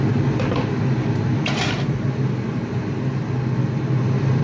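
Cooking on a gas stove: a steady hiss and low hum under a frying pan of simmering mustard gravy. A few brief scrapes and clicks come about half a second in and again just before two seconds in, as a wooden spatula works in the pan.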